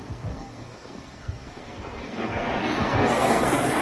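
Ski or snowboard edges scraping and sliding over packed snow, the hiss growing louder about two and a half seconds in. Wind buffets the microphone with low thumps.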